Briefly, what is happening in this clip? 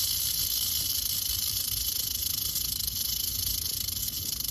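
Western diamondback rattlesnake (Crotalus atrox) rattling its tail without a break, a steady high, dry buzz, the snake's warning signal.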